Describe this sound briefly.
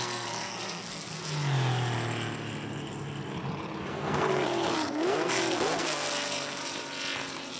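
Several Porsche 911 race cars' flat-six engines passing one after another at racing speed, the engine notes repeatedly climbing and dropping as the cars rev and change gear.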